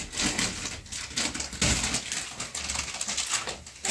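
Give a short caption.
Light rustling with a few soft clicks and knocks from small objects being handled.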